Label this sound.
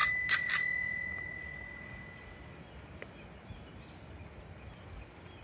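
bicycle bell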